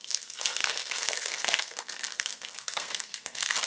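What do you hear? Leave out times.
Foil booster-pack wrapper of a Pokémon trading card pack crinkling and tearing as it is opened by hand.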